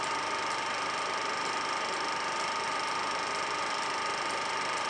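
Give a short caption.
Steady mechanical whirring and clatter of a running film projector, with two constant whining tones, unchanged across the picture's cuts.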